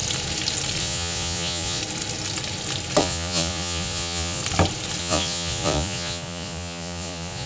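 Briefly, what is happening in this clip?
Sliced onions and garlic sizzling in hot oil in a frying pan, loudest just after the onions go in and slowly quieting, with occasional sharp clicks of a spatula stirring against the pan.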